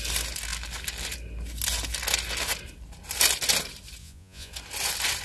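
Bible pages being turned: a run of irregular papery rustles and crinkles as the passage is looked up.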